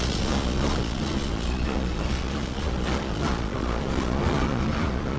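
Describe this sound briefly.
Container freight train passing close by, its wagons rumbling steadily with repeated clicks and clatter from the wheels.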